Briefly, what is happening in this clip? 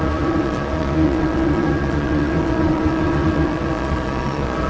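Cab noise of a Class 20E electric locomotive hauling a heavy loaded train: a steady low rumble under a constant whine of several steady tones.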